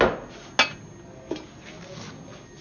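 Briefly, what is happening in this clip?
A few short knocks of a glass bowl on a metal plate as fried rice is unmolded.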